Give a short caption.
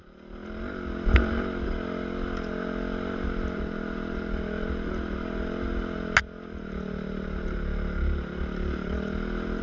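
Dirt bike engine running under changing throttle on a rough single-track trail, revs rising and falling.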